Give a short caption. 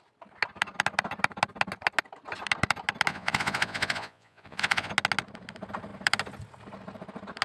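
Hand-held steel blade scraping and shaving a hardwood knife handle clamped in a vise.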